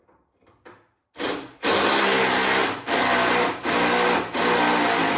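Handheld power tool running in four short bursts, backing out the hood hinge bolts on a Ford truck.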